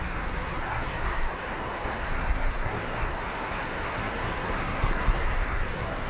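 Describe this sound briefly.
Wind buffeting the microphone over a steady wash of distant city traffic noise.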